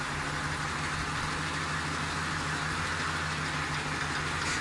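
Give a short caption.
Ford 5.4-litre three-valve V8 running at a lightly raised idle in drive, held on the brake, with both VCT solenoids connected.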